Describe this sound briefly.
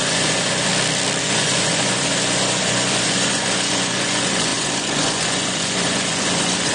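Electric sewing machine used for free-hand machine embroidery, running steadily with its needle stitching rapidly through fabric in a hoop.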